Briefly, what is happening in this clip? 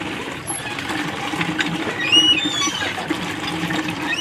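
Cast-iron hand pump being worked by its handle.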